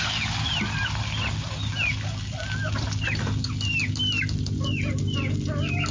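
Beaten egg poured into hot oil in a wok, starting a sudden sizzle that crackles on as it fries. Over it, chickens cluck again and again in short falling calls.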